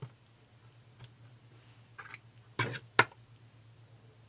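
A few light clicks and taps from tweezers working the spark-gap wires on a small circuit board, the two loudest about three seconds in, over a faint steady low hum.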